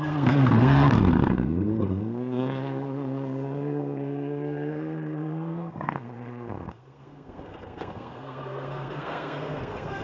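Rally car engines on a gravel special stage. One car comes up loud and passes about a second in, its engine note dipping and then holding steady as it carries on at speed. After an abrupt break about seven seconds in, the next car's engine is heard approaching, growing louder.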